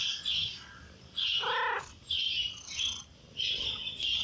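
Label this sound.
birds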